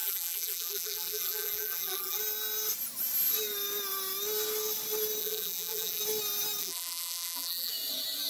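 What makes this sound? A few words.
angle grinder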